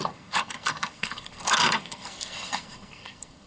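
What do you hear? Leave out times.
Scattered light metallic clicks, clinks and knocks as a motherboard is worked down into a small steel PC case and pressed against its rear IO shield.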